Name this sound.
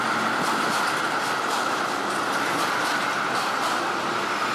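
freight train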